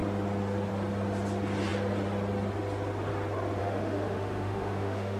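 Steady machine hum from a Vantage CNC router and its workstation running idle, with no cutting heard. A brief hiss comes about one and a half seconds in.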